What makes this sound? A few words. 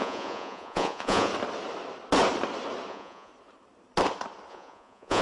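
firework cake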